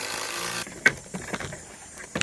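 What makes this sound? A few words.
power tool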